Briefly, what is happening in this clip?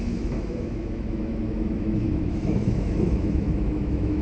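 SNCF Z 6400 electric multiple unit rolling slowly into the platform, its wheels and running gear giving a steady rumble that grows louder as the cars draw past.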